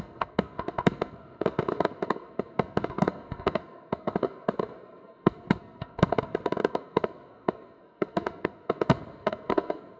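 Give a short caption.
Aerial fireworks display.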